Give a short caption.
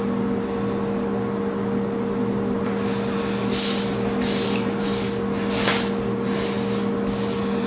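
Hot soldering iron tip hissing as it is wiped on a damp sponge, the water steaming off the tip.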